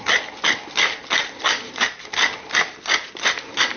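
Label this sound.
pepper mill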